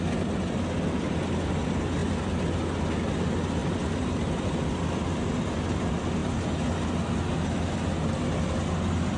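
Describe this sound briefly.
Kubota combine harvester's diesel engine running steadily, with a constant low hum and a steady machine whine over it.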